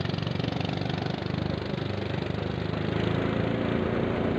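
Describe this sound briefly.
Engine-driven rice thresher running steadily.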